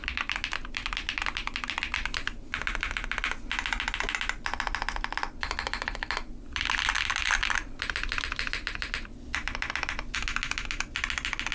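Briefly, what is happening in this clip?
Continuous fast typing on an OwLab Mr Suit TKL mechanical keyboard with Zaku switches, a POM plate and GMK ABS keycaps, all foam installed, which gives its muted, marble-like thock.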